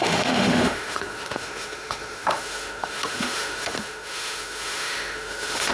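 Flour being scattered and spread by hand over a wooden tabletop: a soft rustle in the first second, then scattered sharp taps of the hand on the wood. A faint steady whine runs beneath from about a second in.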